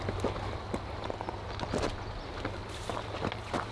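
Scattered light knocks and taps from scrambling and handling on the rocks at the river's edge while a trout is landed by hand, over a steady low rumble of outdoor background noise.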